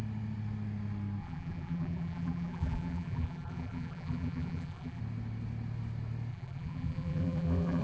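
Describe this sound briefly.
Yamaha MT-09 SP's inline three-cylinder engine heard from the rider's seat while riding, its note sagging slowly.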